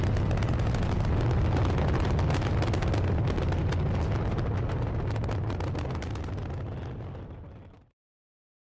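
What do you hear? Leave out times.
Space Shuttle Columbia lifting off: the two solid rocket boosters and three main engines running at full thrust in a loud, continuous rumbling roar.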